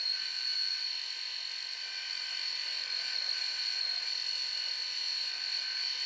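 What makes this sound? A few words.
grinder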